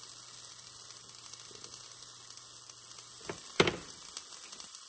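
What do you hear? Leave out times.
Food sizzling steadily in a hot frying pan, with sharp clicks and scrapes now and then as it is stirred and turned.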